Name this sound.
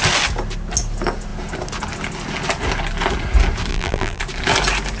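paper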